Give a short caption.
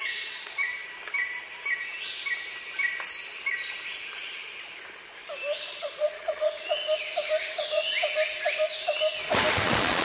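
Birds calling: rows of short repeated chirps, quick falling whistles and a low trill.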